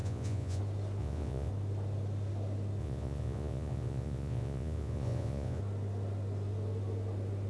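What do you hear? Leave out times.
Steady hum inside the car of a 1974 KONE traction elevator.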